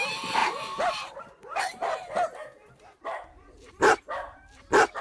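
Barking and yipping: a quick run of short yips, then sparser barks, with two loud, sharp barks about three and a half and four and a half seconds in.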